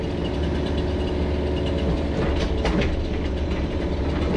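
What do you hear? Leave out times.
Mini excavator's diesel engine running steadily, with scattered clanks and scrapes as the bucket breaks up and moves slabs of concrete driveway.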